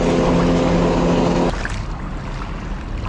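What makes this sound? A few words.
motorboat engine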